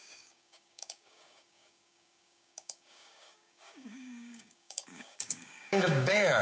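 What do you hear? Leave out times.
Sparse computer mouse and keyboard clicks over a faint steady hum.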